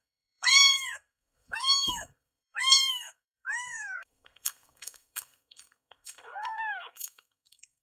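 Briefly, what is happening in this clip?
A baby tabby kitten crying loudly, high meows that rise and fall in pitch.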